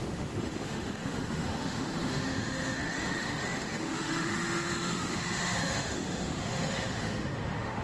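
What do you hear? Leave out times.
Radio-controlled model autogyro flying, its motor and propeller giving a whine that slides up and down in pitch as it passes and changes throttle.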